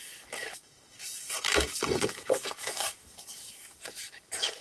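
A paper page of a spiral-bound desk calendar being flipped over: a sharp flap of paper about two seconds in, then softer paper rustling.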